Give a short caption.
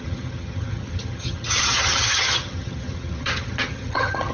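Light metallic clinks of a socket and wrench being handled.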